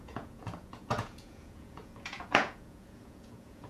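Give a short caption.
Small screwdriver clicking and tapping against screws and metal parts inside an opened 2011 Mac Mini as a screw is worked loose. The light clicks are irregular.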